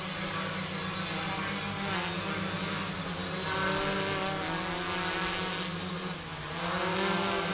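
DJI Flamewheel F450 quadcopter's four brushless motors and 10-inch propellers buzzing in flight. The pitch dips and rises again a little after five and a half seconds in. The buzz is loudest around three and a half seconds in and again near seven to eight.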